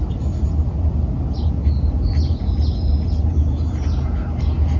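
Steady low background hum with a few faint, short, high chirps, like small birds calling, between about one and a half and three and a half seconds in.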